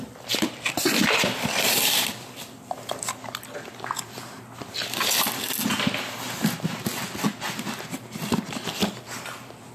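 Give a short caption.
Chocolate Labrador chewing and crunching hard dog biscuits and licking crumbs off the floor, in irregular bouts of crunching separated by short pauses.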